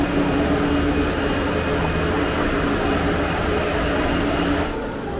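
Steady mechanical hum with a rushing noise, easing off about five seconds in.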